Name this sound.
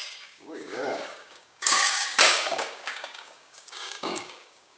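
metal tools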